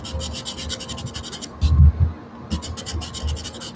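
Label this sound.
pastel pencil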